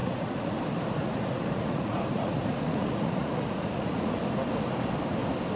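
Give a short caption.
Steady rushing noise of water churned by a pusher tug's propeller as it moves out of the canal lock.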